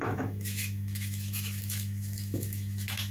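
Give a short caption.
Rapid, even rubbing strokes at the workbench over a steady low hum.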